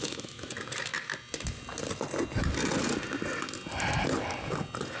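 Asphalt shingle being cut with a utility knife and the cut piece bent and torn away: irregular scraping and crackling with small clicks.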